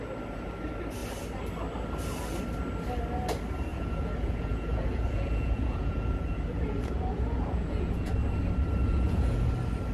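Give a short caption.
Cabin noise inside a Linkker LM312 battery-electric bus on the move: a steady road and tyre rumble under a thin, constant high tone.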